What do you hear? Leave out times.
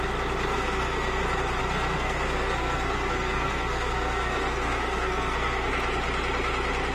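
JCB 3DX backhoe loader's diesel engine running under load as its front loader bucket is raised.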